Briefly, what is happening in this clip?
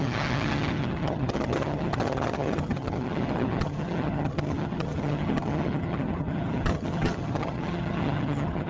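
Aerial firework shells bursting in a continuous barrage: many booms and bangs in quick succession over a dense rumbling wash.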